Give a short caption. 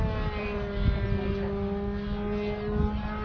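A radio-controlled model airplane's motor and propeller running, a steady buzzing tone whose pitch slowly rises, dips and comes back up, over a low rumble of wind noise.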